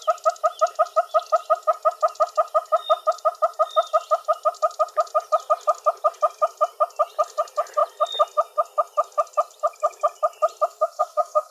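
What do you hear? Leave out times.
Red-billed hornbill calling.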